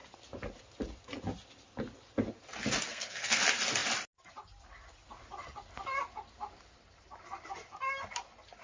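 A few light knocks, then a loud rushing hiss for about a second and a half that cuts off abruptly. After it, chickens cluck in short pitched calls.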